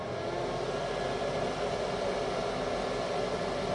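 Electric nail dust collector switched on, its suction fan running with a steady whir that swells slightly in the first second as it spins up.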